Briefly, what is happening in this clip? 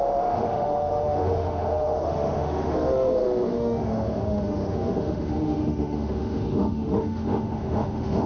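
Motorcycle engine heard from on board, revving up through the gears with its pitch climbing in steps.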